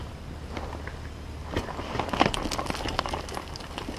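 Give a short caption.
Crinkling and crunching handling noise from a winter climber's clothing and gear moving close to the microphone, with scattered light clicks. The clicks come in clusters.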